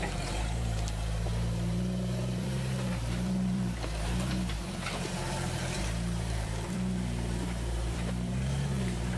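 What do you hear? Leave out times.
Jeep Cherokee XJ engine idling steadily.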